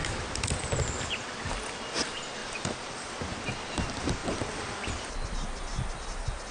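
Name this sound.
tent poles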